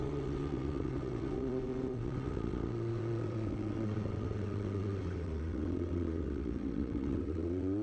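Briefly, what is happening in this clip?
MV Agusta F3 three-cylinder sport bike engine heard from the rider's seat, revving up and easing off through the gears. Its pitch climbs and falls several times.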